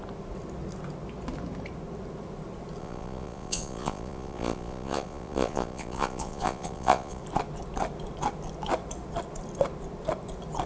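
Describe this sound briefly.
Close-miked eating of spicy kalguksu noodle soup.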